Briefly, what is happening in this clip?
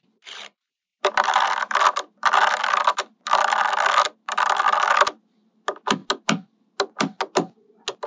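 Small magnetic balls clicking and snapping together in quick clusters of sharp clicks, with two longer stretches of dense rattling as many balls rattle against each other. The clusters are separated by dead-silent gaps.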